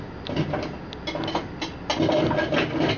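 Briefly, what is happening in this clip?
Irregular clinks and knocks of glass bottles and metal bar tools being picked up, handled and set down on a counter while a cocktail is mixed.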